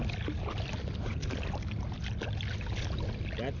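Shallow water sloshing and splashing close by as a salmon is worked out of a gillnet by hand, with many small splashes and drips over a steady low rumble.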